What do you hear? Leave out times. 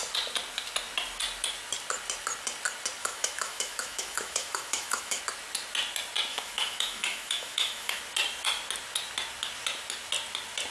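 ASMR mouth sounds close to the microphone.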